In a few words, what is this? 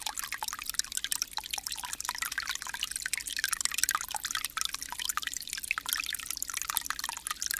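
stream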